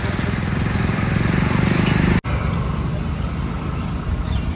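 A motor vehicle engine running close by, its low, rapid firing pulses growing louder for about two seconds. It cuts out abruptly about two and a half seconds in, then runs on a little quieter.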